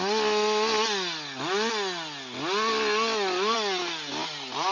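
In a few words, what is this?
chainsaw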